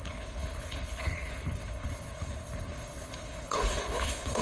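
A few sharp knocks of a tennis ball near the end, the loudest two in quick succession, over the low rumble of an indoor hall.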